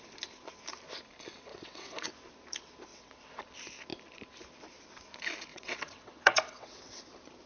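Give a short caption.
Close-miked eating: a person biting and chewing sauced lamb leg meat off the bone, with irregular crunches and wet smacks.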